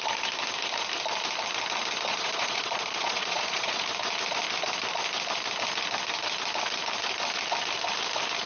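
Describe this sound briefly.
Stuart D10 twin-cylinder model steam engine running fast under steam, a rapid, even beat of exhaust chuffs and mechanical clatter as it belt-drives a small generator.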